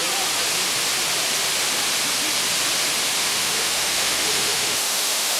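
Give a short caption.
Waterfall: a steady, loud rush of water pouring over a rock ledge and splashing onto the rock below.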